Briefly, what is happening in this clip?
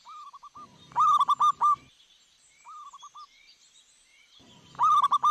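Zebra dove (perkutut) cooing.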